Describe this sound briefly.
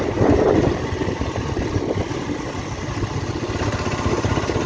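Motorcycle engine running while being ridden along a gravel road, with road and rushing-air noise.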